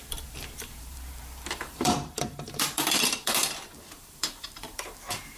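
Hard plastic knocks and clatter of a toy play kitchen being handled: a sharp knock about one and a half seconds in, then a quick run of clattering knocks, with scattered lighter ones after.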